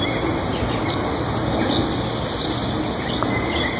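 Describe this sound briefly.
Outdoor ambience of small songbirds chirping and singing, over a low, uneven rumble of background noise.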